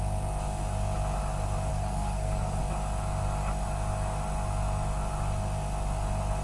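Steady low electrical hum with a thin higher whine above it, holding level and cutting off suddenly near the end.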